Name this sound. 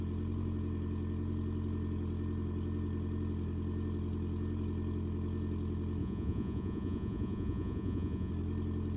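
car engine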